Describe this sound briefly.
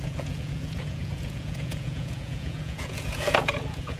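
A steady low motor drone with scattered light clicks and knocks.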